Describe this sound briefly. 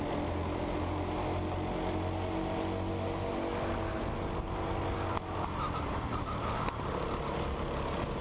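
Go-kart engine running hard under racing load, its pitch rising and falling with the throttle through the corners and climbing again on the straight later on.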